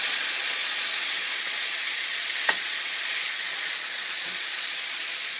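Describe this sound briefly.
Pork chops sizzling in a cast-iron grill pan: a steady frying hiss that swells a couple of times, with a few sharp clicks of a metal meat fork against the pan as the chops are turned.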